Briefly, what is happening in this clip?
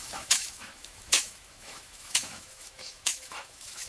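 Garden hose spray hissing and spattering on grass and on a Rottweiler puppy as it bites at the jet.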